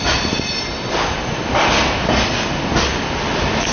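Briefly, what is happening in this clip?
Passenger coach wheels running on the rails, heard from the coach's open doorway.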